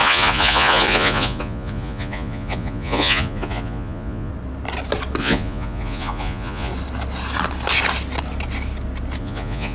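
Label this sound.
card pack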